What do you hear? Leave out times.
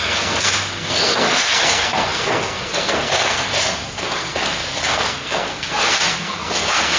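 Two fighters grappling in a clinch and takedown drill: irregular scuffs of feet on a mat and knocks of bodies, over a low steady hum.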